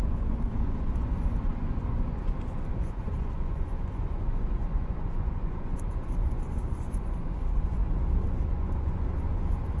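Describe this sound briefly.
Steady low road and engine rumble heard from inside a moving car's cabin.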